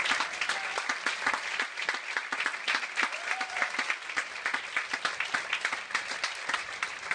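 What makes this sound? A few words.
audience applause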